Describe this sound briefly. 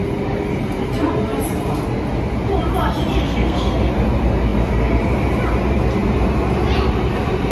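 Interior of a Bombardier Movia C951 metro car running on the line.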